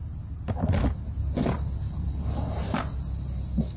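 Plastic lid of a Moultrie deer feeder's hopper being set and fitted on: a handful of short, scattered knocks and clicks, the loudest about one and a half seconds in.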